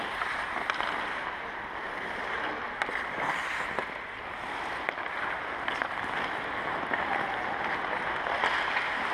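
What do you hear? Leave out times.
Ice hockey skates scraping and gliding on the rink ice, a steady hiss, with a handful of sharp clacks of sticks and pucks scattered through it.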